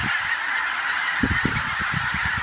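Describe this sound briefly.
A large flock of geese honking in a dense, unbroken clamour. Irregular short low rumbles break in now and then.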